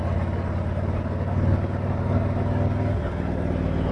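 Harley-Davidson Street Glide's V-twin engine running steadily at cruising speed, with wind rush over the bike. The engine note changes slightly about three seconds in.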